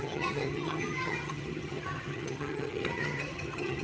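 Background chatter of several young children talking at once, no single voice standing out.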